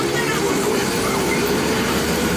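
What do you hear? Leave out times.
An engine running steadily, its hum holding several steady tones.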